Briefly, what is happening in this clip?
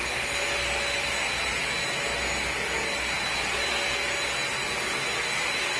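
Britânia BAS 1010B 1250 W stick vacuum cleaner running steadily with a high whine as its floor nozzle is pushed over tiles.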